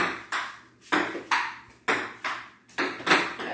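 Table tennis rally: the ball clicking sharply off the paddles and the table in a steady back-and-forth, about eight hits in pairs roughly a third of a second apart.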